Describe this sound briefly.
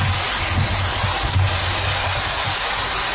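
Spice paste (masala) sizzling steadily in hot oil in a nonstick pan as it is stirred and fried with a wooden spoon.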